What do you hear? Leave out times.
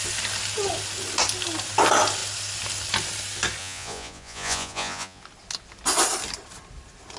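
Food sizzling in a frying pan, a steady hiss with a low hum underneath and a few sharp clinks of dishes.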